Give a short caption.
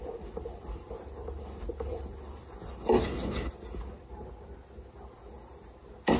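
Kitchen clatter.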